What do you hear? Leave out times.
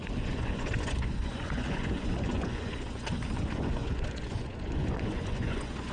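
Wind buffeting the microphone over the rumble of a mountain bike's tyres on a dirt singletrack, with scattered clicks and rattles from the bike over rough ground.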